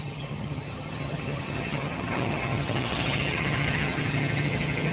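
Street traffic: a motor vehicle approaching and passing close by, getting louder from about two seconds in.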